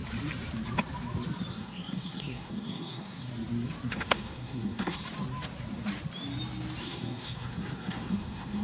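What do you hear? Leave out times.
Small birds chirping in short, scattered calls, over a faint low hum. Occasional light clicks and rustles from a seasoning packet and a plastic bottle being handled over a metal bowl.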